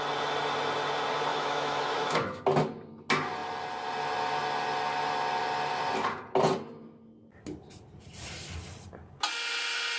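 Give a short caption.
Metal lathe running with a steady gear whine while it cuts an external thread on a steel shaft with a threading insert.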